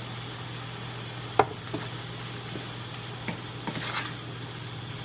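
Ground turkey sizzling in a nonstick sauté pan as it is stirred with a wooden spoon, with a few light knocks of the spoon against the pan, the sharpest about a second in. A steady low hum runs underneath.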